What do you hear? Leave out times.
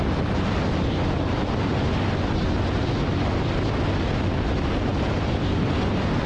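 Loud, steady wind rush over the microphone, with the Benelli Imperiale 400's single-cylinder engine droning underneath at high speed near the top of its range.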